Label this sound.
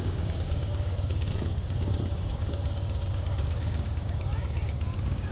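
motorcycle engine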